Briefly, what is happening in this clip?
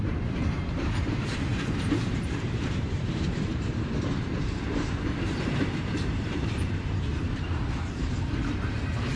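A double-stack intermodal freight train running past on the rails.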